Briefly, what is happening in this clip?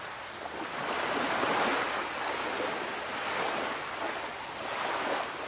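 Ocean surf.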